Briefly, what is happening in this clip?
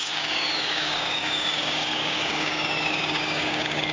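Handheld power tool running under load against metal, a steady noisy grind with a high whine that wavers and slides in pitch, changing abruptly several times.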